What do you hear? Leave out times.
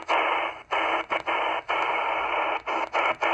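XHDATA D-808 shortwave receiver's speaker hissing with band noise in upper sideband mode as it is tuned step by step up the 20 meter amateur band.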